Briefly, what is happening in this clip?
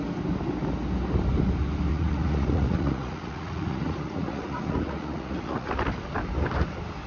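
A heavy truck's engine running steadily, with wind buffeting the microphone.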